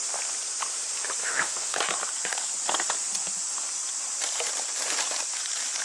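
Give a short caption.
Heavy rain pouring steadily onto the water.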